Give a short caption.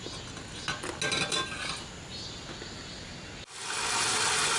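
A metal spoon clinking now and then against a stainless steel saucepan of perilla-leaf juice.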